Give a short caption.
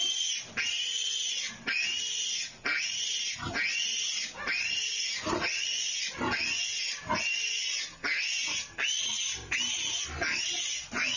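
Piglet squealing in distress while held up by its hind legs.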